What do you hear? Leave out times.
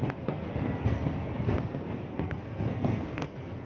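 Fireworks display.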